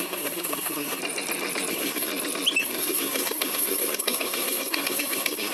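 Sugarcane crusher running steadily, its geared rollers crushing cane stalks, with a fast, even mechanical rattle.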